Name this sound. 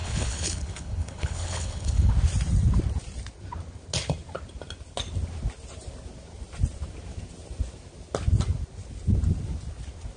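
wind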